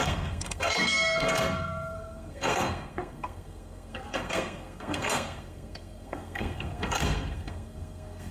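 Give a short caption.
Homemade sliding door bolt worked by hand.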